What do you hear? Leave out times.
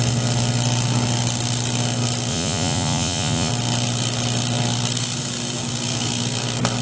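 AC TIG welding arc on thin aluminum from a Lincoln Precision TIG 185, buzzing steadily with a hiss over it as a bead is run with filler rod.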